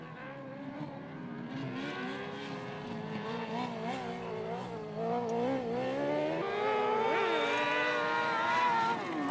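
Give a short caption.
Car cross racing buggy engine revving high, its pitch climbing through the gears and dropping off the throttle.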